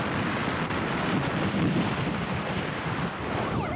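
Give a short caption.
Wind rushing over the microphone with road noise from a moving vehicle.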